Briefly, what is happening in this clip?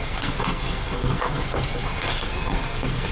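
Small plastic case being handled and closed on a table.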